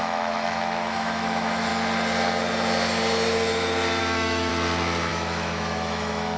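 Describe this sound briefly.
Propeller engine of a motorized hang glider (trike) opening up to full power for takeoff.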